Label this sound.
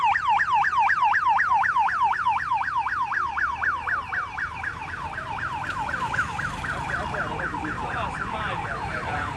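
siren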